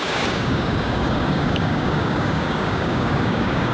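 Steady rush of surf washing over the sand, with wind buffeting the microphone; the noise swells in just after the start and then holds level.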